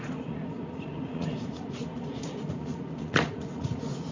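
Hands pressing and smoothing paper painter's tape onto cardboard, with soft rustling, and one sharp click about three and a half seconds in as a pair of scissors is set down on the plastic cutting mat.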